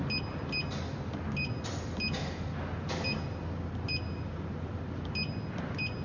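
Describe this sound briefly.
Touchscreen control panel of a hydraulic paper guillotine beeping at each key press: about seventeen short, high beeps at uneven intervals as sizes are keyed in, over a steady low hum.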